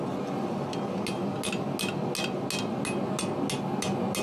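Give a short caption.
Hand hammer striking hot mild steel on a small 30 kg Acciaio anvil.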